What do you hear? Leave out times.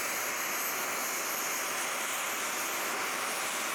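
Oxy-acetylene cutting torch hissing steadily as it cuts through the race of a seized ball bearing on a steel electric motor shaft.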